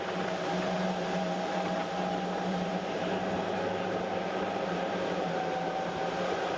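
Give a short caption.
The engines of a 900 hp rigid inflatable boat running steadily at speed, a constant drone over the rush of churning wake water.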